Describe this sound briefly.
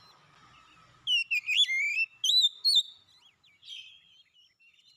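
Oriental magpie-robin (kacer) singing.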